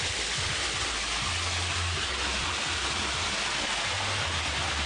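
Waterfall's rushing water, a steady, even noise, with intermittent low rumbles underneath.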